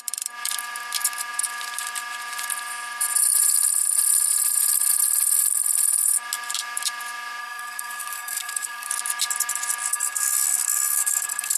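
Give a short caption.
Hand metalworking at a bench vise.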